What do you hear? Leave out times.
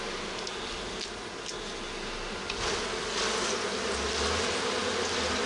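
Honeybee colony buzzing steadily around an opened hive.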